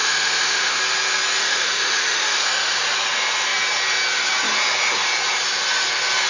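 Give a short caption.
A 1-1/2 inch Helen of Troy hot-air styling brush running steadily, its fan blowing with a constant hum as it is worked through a damp beard.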